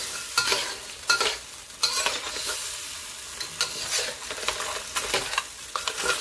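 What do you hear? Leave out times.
Lobster pieces stir-fried in a wok with a cornstarch-thickened sauce: the sauce sizzles steadily while a metal wok spatula scrapes and knocks against the pan and the shells in frequent, irregular clanks.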